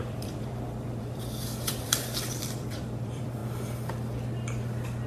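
Crunch of a bite into a raw apple about one and a half seconds in: a short run of crisp cracking with one sharp snap, followed by a few faint crunching clicks of chewing. A steady low hum sits underneath.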